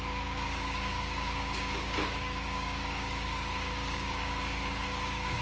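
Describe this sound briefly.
Tormach 1100M CNC mill standing between operations with a steady machine hum.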